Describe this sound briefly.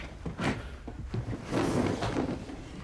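A handful of short, separate knocks and rustles of people moving at a breakfast table.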